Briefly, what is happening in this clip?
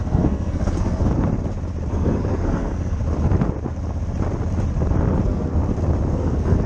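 Honda Africa Twin's parallel-twin engine running at low road speed, with wind buffeting the microphone.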